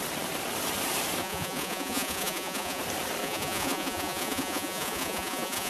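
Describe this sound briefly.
Pouring rain and water rushing across a flooded tiled rooftop, a steady rushing noise, with water splashed around by a broom.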